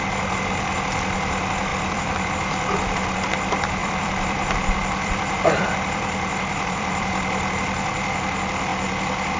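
A steady low mechanical hum, like an engine running in the background, with a few faint taps and rustles of rope being wrapped around wooden poles.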